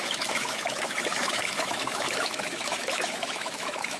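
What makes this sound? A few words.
water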